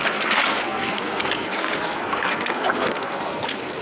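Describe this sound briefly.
Shallow river water flowing steadily past a microphone at the surface.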